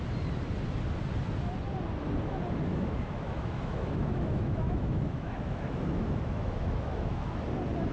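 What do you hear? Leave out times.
Steady roar of Niagara's Bridal Veil and American Falls heard close up from the base, a constant rushing of falling water.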